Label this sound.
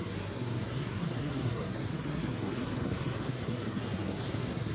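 ambient noise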